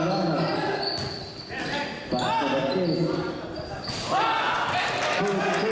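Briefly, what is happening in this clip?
Indoor basketball game: players and spectators shouting over each other with a basketball bouncing on the court, all echoing in a large hall.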